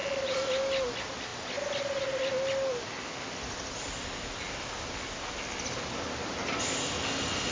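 A bird's two drawn-out calls, each about a second long and a little over half a second apart, holding one pitch, wavering and dropping slightly at the end. They sit over a steady hiss, with a few faint ticks between them, and the hiss turns brighter near the end.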